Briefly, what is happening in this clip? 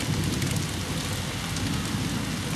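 Steady rain during a thunderstorm, an even hiss.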